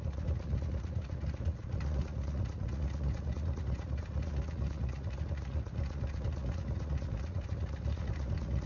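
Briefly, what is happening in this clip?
A 1966 Plymouth Barracuda's 318 V8 with a two-barrel carburettor idling, heard from behind the car at the exhaust.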